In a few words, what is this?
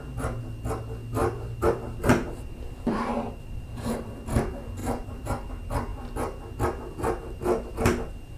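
scissors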